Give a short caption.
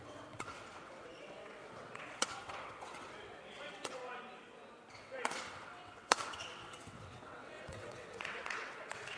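Badminton rackets striking a shuttlecock back and forth in a long rally.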